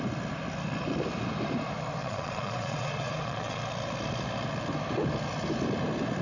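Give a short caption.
Supakorn Hi-Tech rice combine harvester running steadily while cutting and threshing rice: a loud, continuous diesel engine and machinery drone, with a thin high whine above it that wavers slowly in pitch.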